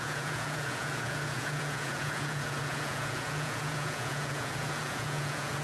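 Yarn doubling machine running: a steady low mechanical hum that wavers slightly, under an even whirring hiss from the winding heads.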